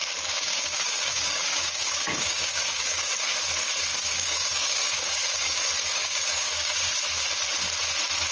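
Pork ribs, ginger and minced garlic sizzling in hot oil in a wok, a steady sizzle with a spatula stirring and scraping the pan. A low steady hum runs underneath.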